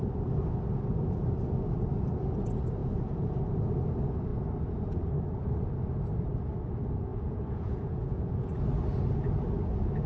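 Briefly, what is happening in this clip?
Steady road and tyre noise heard from inside a Tesla electric car's cabin at highway speed, a low, even rumble with a few faint ticks and no engine note.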